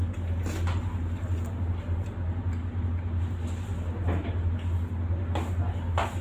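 A steady low hum runs under the scene, with a few short light clicks and clinks of dishes and utensils as men eat and drink at a table.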